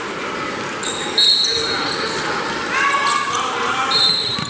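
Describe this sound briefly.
Basketball game sounds in a large gym: crowd voices and shouts echoing through the hall, the ball bouncing on the hardwood floor with a few sharp knocks, and short high squeaks of shoes on the court.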